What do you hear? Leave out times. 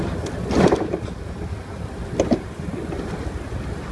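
Mercedes city bus driving slowly along a street, heard on board: a steady low engine and road rumble with light rattles and clicks, and a few louder bumps.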